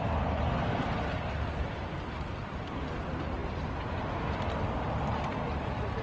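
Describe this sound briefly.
Food sizzling and crackling on a grill over open flame, a steady hiss with faint voices in the background.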